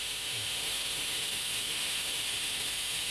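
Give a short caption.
Steady hiss of escaping steam, growing slightly louder.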